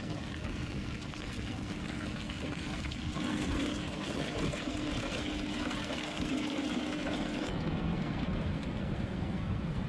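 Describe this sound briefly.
Water pouring and splashing through a gold sluice box, fed by a bilge pump through a hose, a steady rush of running water.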